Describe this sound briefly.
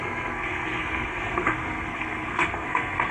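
KitchenAid Classic Plus stand mixer running steadily, its dough hook turning a sticky bread dough in a stainless steel bowl.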